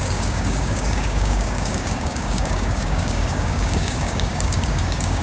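Octopus and vegetables sizzling and crackling on a hot barbecue plate, with wind rumbling on the microphone.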